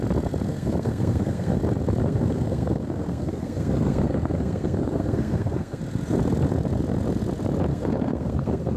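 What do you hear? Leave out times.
A road vehicle travelling at speed.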